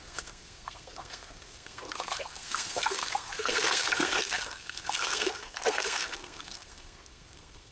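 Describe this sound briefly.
Hooked silver carp thrashing and splashing at the water's surface in the shallows, in four separate bursts as it is drawn to the bank.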